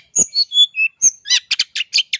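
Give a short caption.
Long-tailed shrike (cendet) singing. A few sharp single notes come first.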